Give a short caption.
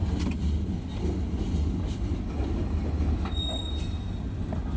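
Covered hopper cars of a freight train rolling past: a steady heavy rumble of steel wheels on the rails.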